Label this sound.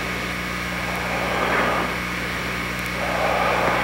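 breathing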